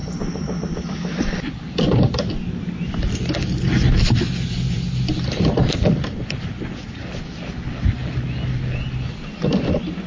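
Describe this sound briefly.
A small bass being reeled in, handled and released over the side of a bass boat: irregular splashes, reel noise and knocks on the boat.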